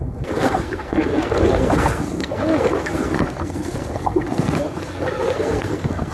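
Shallow seawater lapping and sloshing around a wading angler's body, with a few sharp clicks.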